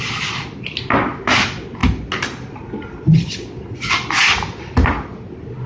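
Bread dough being worked by hand on a stone worktop: a string of short, irregular rubbing and scraping sounds as the dough is rounded under the palm and cut with a plastic bench scraper.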